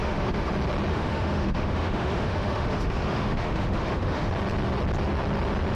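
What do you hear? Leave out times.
Motorboat running at towing speed, its engine a steady low drone under heavy wind buffeting on the microphone. Loud and unchanging throughout.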